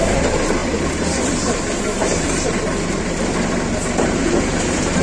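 Forklift engine running steadily with a low hum, with a single sharp knock about four seconds in.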